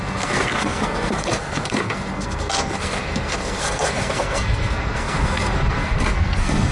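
Air filter box on an XE Ford Falcon engine being unclipped and opened by hand: scattered clicks, knocks and rubbing of the box parts, over a steady low rumble.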